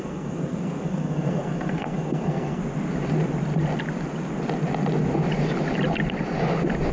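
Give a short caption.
Underwater sound picked up by a diver's camera.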